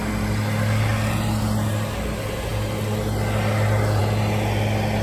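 An engine running steadily at constant speed, a low even hum over a haze of noise.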